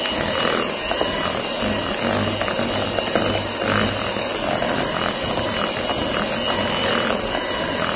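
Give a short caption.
Philips 300-watt electric hand mixer switched on at speed 3 and running steadily, its beaters whipping softened unsalted butter into fluffy buttercream in a plastic bowl. A steady motor whir with frequent irregular clicks as the beaters knock the bowl.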